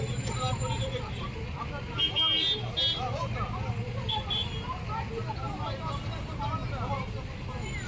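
Street traffic jam: engines idling under a crowd of many voices, from people arguing after a collision between a car and a scooter. A vehicle horn honks loudly about two seconds in, holding for about a second, and sounds again briefly a little later.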